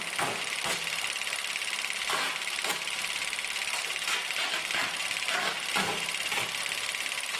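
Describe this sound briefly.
Plastic sheeting crinkling and adhesive tape being pulled off its roll and pressed on, a dense run of small crackles over a steady hiss.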